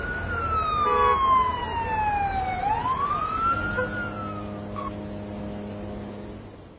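A siren wailing, its pitch rising and falling slowly twice, over low traffic rumble. A steady low hum joins about halfway through, and everything fades out near the end.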